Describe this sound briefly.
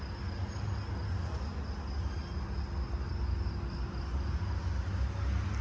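Crickets chirring steadily in a high, faintly pulsing band over a constant low rumble of city traffic.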